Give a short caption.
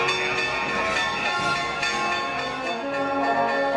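Church bells pealing continuously in rapid, dense strokes, a clangour of several steady ringing tones.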